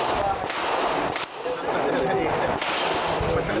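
A few sharp gunshot cracks, some in quick pairs, over a steady background of voices talking.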